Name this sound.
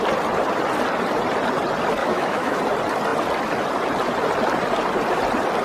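river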